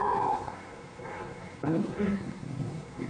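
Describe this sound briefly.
A weightlifter's forceful exhale while holding a loaded barbell across his back.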